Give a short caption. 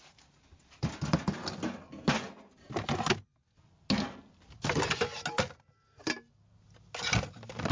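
Clattering and knocking of small hard objects being handled, moved around and set down, in bursts of several knocks with short pauses between.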